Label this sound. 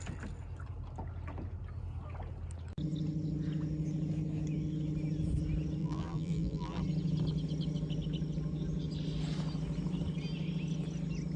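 boat motor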